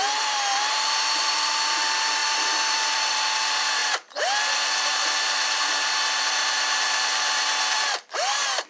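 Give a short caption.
Cordless drill boring a small hole through the plastic body of a toy train car.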